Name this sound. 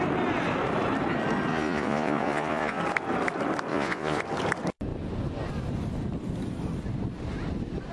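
jet aircraft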